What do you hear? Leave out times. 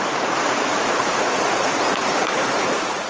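Steady rush of flowing stream water.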